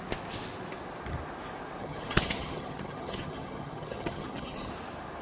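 Paper note sheets rustling softly now and then as they are handled and turned, over a steady hiss of room tone, with a sharp click a little under two and a half seconds in.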